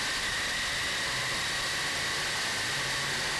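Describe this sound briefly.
Big-block Chevrolet V8 of a dirt modified race car running hard at racing speed, heard from on board the car: a loud, steady engine sound with no let-up.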